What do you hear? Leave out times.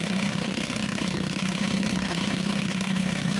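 Small garden-tractor engine running at high, steady revs.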